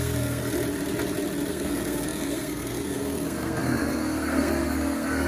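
Cutoff wheel cutting through a metal bumper bracket, running loud and steady.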